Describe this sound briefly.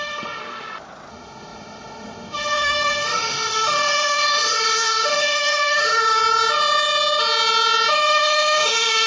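German two-tone fire-truck siren (Martinshorn) on a GW-L2 logistics truck, alternating between a high and a low note.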